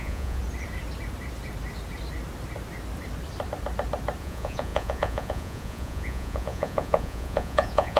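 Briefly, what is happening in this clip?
Wild birds calling.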